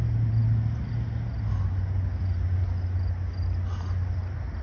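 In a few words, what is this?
engine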